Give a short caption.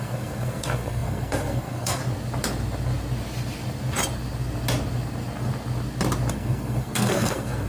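Metal ladle clinking and scraping against a pan of boiling stew as it is stirred, a dozen or so scattered sharp clicks, over a steady low hum.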